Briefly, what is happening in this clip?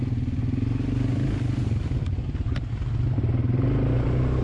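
ATV engine running steadily at low speed while riding over a rough dirt trail, with a few sharp knocks and rattles from the bouncing machine.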